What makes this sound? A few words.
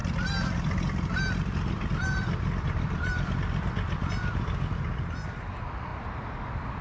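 geese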